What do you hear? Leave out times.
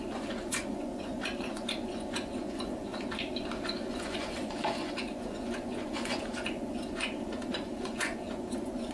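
Close-up eating sounds: chewing and biting into batter-fried seafood, with many short irregular crunchy clicks and snaps over a steady low hum.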